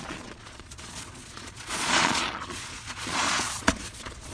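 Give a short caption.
Soap-soaked sponges squeezed and kneaded by hand in thick suds.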